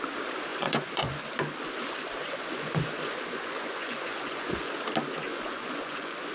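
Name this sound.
cutlery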